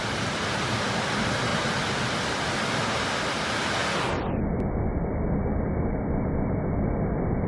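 Heavy rain pouring down, a steady rushing hiss. About halfway through, the top of the sound drops away and it turns duller and muffled.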